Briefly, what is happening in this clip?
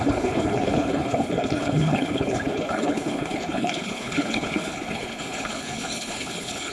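Underwater recording of a scuba diver's exhaled bubbles, rumbling and crackling against the camera housing.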